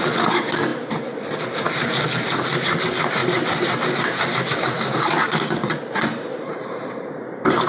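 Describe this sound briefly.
Steel wool scourer scrubbing a stainless steel sink around the drain, scouring off black grime. First comes a series of separate rasping strokes.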